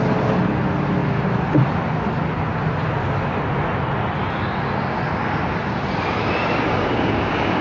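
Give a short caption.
Boeing 747-400's four Rolls-Royce RB211 turbofans running at takeoff power as the jet lifts off and climbs away.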